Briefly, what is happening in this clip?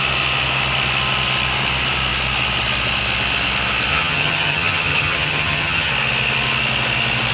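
Diesel tractor engines working hard under heavy load while pulling a trolley piled with sugarcane.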